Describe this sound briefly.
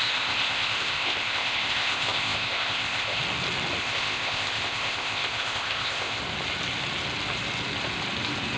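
Breaded chicken pieces deep-frying in hot oil in a wok: a steady crackling sizzle.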